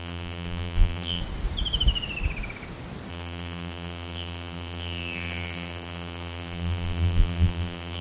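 A bird calls three times in natural bush ambience. Each phrase is a short high note followed by a falling trill of about a second. A low rumble, likely wind on the microphone, swells a little between the phrases.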